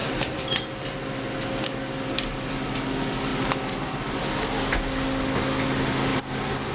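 Steady electric hum inside a KONE glass elevator car, with a few light clicks.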